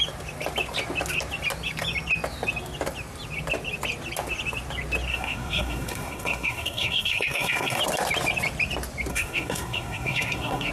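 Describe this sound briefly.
Young chickens peeping and clucking steadily as they feed, with many small sharp clicks of beaks pecking at the feeder and the wooden floor.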